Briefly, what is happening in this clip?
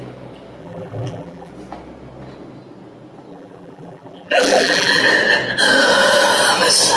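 A woman crying with emotion.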